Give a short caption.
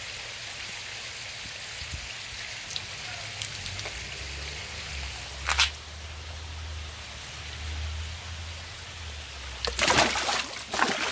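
Koi pond water trickling steadily.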